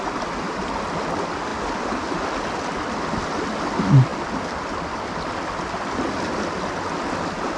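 A shallow, riffled river rushes and flows steadily around the wading angler. A brief vocal sound comes about halfway through.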